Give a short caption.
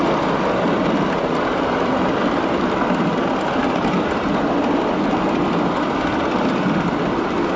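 Miniature 7.5-inch gauge railroad train running along the track: a steady rumbling running noise with no breaks.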